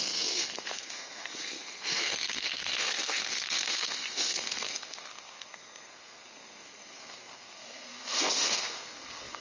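Close rustling and crackling handling noise from winter clothing and gloves as the angler holds the ice rod, loudest in a dense stretch in the first half. Two short whooshes follow near the end, about a second and a half apart.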